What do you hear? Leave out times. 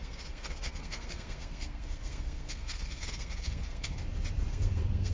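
Hand scissors trimming the tufted yarn pile of a rug, a steady run of small, irregular snips and scratchy rustles.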